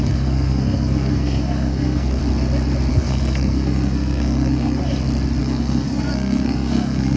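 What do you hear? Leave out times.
Outboard motor of a following launch running at a steady cruising speed, a constant low drone.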